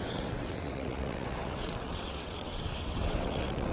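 Wind rumbling on the microphone over the wash of breaking surf, with a short stretch of brighter hiss about halfway through and a few faint clicks.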